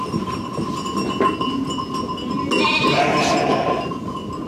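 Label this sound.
sheep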